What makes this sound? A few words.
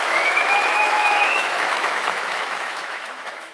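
applause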